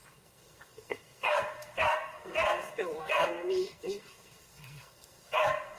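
A dog barking in play: five sharp barks spread over the last four seconds, with a short whine between them.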